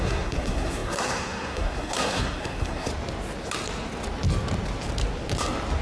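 Badminton rackets hitting a shuttlecock back and forth in a rally: five sharp cracks one to two seconds apart, over a low hall rumble.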